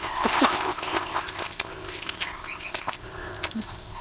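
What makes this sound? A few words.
water splash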